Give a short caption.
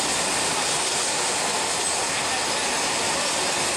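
Freight train of open-top wagons running through a station at speed.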